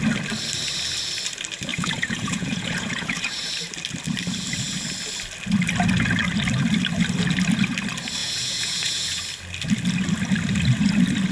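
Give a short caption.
Scuba diver breathing through a demand regulator: a short hiss on each inhale.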